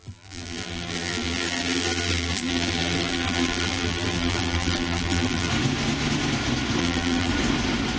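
Lamborghini Jalpa's 3.5-litre V8 starting and revving up in a rising sweep, with a sharp click about two seconds in, then running steadily.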